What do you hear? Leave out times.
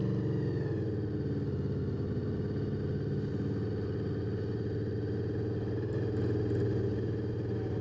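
Honda VFR800's V4 motorcycle engine running.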